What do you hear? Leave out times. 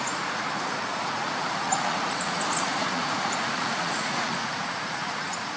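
Outdoor ambience.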